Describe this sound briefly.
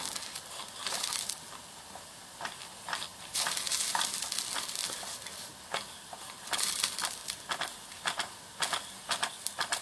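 Mamod ME3 marine steam engine in a model boat running.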